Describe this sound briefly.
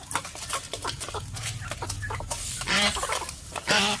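Chickens clucking and squawking while feeding.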